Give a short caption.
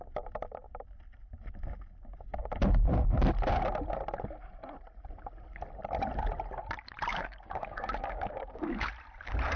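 Sea water splashing and gurgling against a camera held at the surface and dipped under it.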